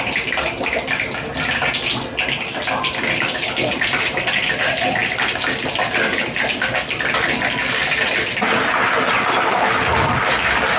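Floured talakitok (trevally) fish pieces deep-frying in hot oil: a steady sizzle with fine crackles, which grows louder about eight seconds in as the oil bubbles up around the fish.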